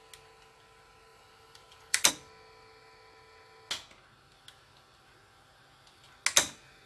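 Victor BR-8600 VCR's tape-loading mechanism threading a cassette after play is pressed, on a freshly replaced loading belt: a series of sharp mechanical clicks and clunks, two of them doubled, over a faint steady motor hum that stops with a click about halfway through.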